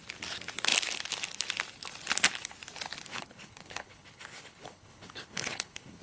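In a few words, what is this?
wrapper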